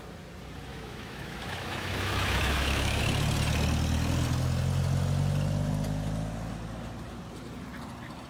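A motor vehicle drives past, its engine and tyre noise building up about one and a half seconds in, peaking for a few seconds, then fading away.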